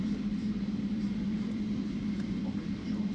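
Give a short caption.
Steady cabin hum inside a Boeing 777-300ER standing on the ground, a continuous low drone with a faint high tone above it and no change in level.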